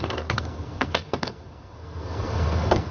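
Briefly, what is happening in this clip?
Skateboard wheels rolling over asphalt in rising and falling swells, with several sharp knocks of the board.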